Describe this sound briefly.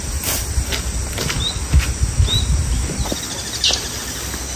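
Outdoor ambience: a low wind rumble on the microphone, a few short high bird chirps, and scattered soft knocks and rustles from raking and handling pulled weeds.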